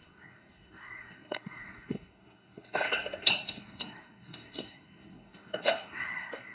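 Silicone spatula stirring thick halwa batter in a metal pan, knocking and scraping against the pan, with the loudest cluster of knocks about halfway through. Crows caw in the background.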